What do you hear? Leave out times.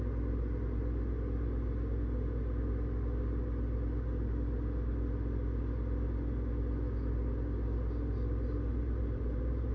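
Steady low mechanical hum with an underlying rumble, holding a few constant tones and never changing.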